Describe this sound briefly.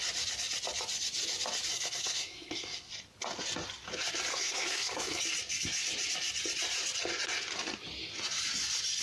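Silicon carbide sandpaper rubbed by hand over a rainbow quartz egg: a steady, scratchy hiss with a few brief pauses.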